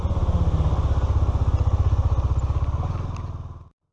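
Motorcycle engine running while riding, heard close up from the rider's seat, with a fast, even pulsing beat and a slight fall in pitch early on. It cuts off abruptly shortly before the end.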